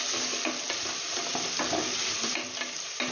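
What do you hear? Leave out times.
Sliced onions frying in oil in a pressure cooker, sizzling steadily while a wooden spoon stirs them.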